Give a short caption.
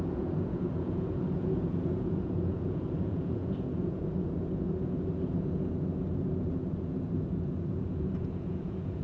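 Car interior driving noise.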